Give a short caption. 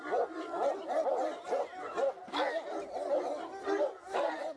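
Fila Brasileiro barking over and over in quick succession, with no real break.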